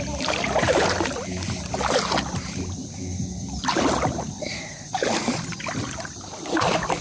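Wading through shallow seawater among seagrass at low tide, the water sloshing and swishing with each step about once a second.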